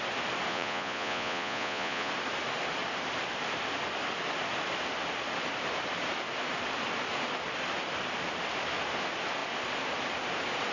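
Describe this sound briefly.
Steady heavy rain, an even hiss without a break or a change.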